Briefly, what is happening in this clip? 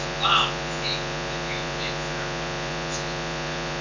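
Steady electrical mains hum with many even overtones, with faint short clicks and chirps scattered over it.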